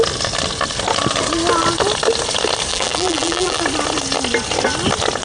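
Garlic cloves, dal and leaves sizzling and crackling steadily in hot oil in an aluminium pot as a wooden spatula stirs them.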